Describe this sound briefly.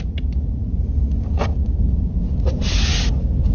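A hand brushing and rubbing across a sheet of copy paper on a desk.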